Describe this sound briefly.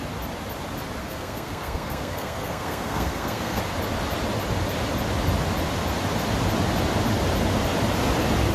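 Ocean surf breaking over and around rocks.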